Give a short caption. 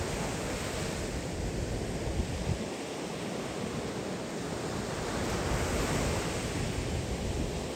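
Small surf waves breaking and washing up a sandy beach.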